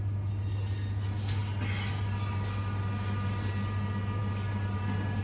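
A steady low machine hum with faint higher tones above it, unchanging throughout, with a few faint clicks.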